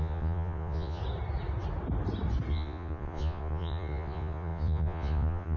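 Birds chirping and calling here and there, faint short high chirps scattered throughout, over a steady low rumble.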